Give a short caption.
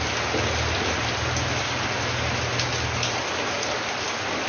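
Steady heavy rain pouring onto a yard, paving and palm foliage, an even hiss.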